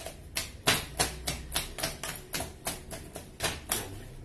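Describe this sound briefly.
Ripe bananas being mashed by hand in a plastic bowl.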